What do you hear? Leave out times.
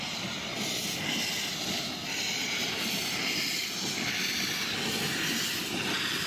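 Small narrow-gauge saddle-tank steam locomotive moving off slowly with its cylinder drain cocks open: a loud, steady hiss of steam, pulsed by the exhaust beats.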